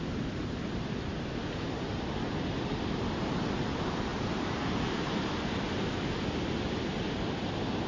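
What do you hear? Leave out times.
Heavy surf breaking on a sandy beach: a steady rushing roar of waves that swells louder and eases off as each set rolls in.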